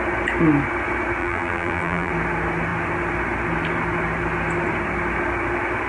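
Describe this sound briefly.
Steady hiss and low electrical hum of the recording's background.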